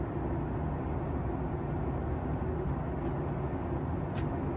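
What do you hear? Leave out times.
Steady cabin drone of a Boeing 737 MAX 8 in cruise at about 37,000 ft: rushing airflow over the fuselage and the hum of its CFM LEAP-1B turbofans, heard from inside the cabin.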